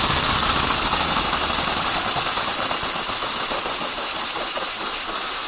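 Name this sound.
model steam engine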